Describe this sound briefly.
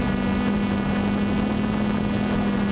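Multirotor drone's motors and propellers running steadily while it hovers, heard from its onboard camera: a steady hum with a whine of overtones above it and a broad hiss, the pitch shifting slightly a few times.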